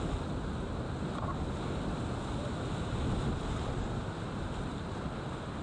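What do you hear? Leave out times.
Whitewater rapids rushing loudly around a kayak, heard up close from the boat in the current.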